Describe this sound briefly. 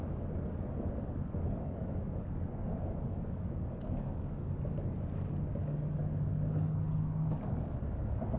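Small waves lapping and sloshing against a paddleboard close to the microphone, over a steady low rumble.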